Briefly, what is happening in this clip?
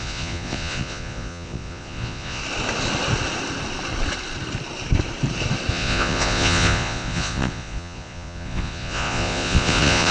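Wind buffeting the microphone over the wash of surf, with scattered knocks and bumps from the camera being handled.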